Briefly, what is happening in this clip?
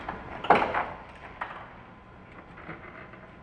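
Airbus H125 engine cowling being unlatched and swung open: several sharp clicks and clunks of the latches and panel.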